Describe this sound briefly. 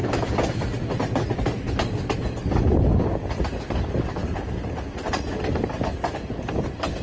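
Passenger train under way, its carriage wheels running and clattering over the rails, heard from an open window of a moving carriage.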